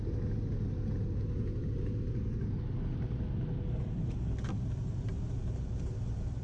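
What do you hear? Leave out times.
An engine running steadily at constant speed, a low even drone with no change in pitch.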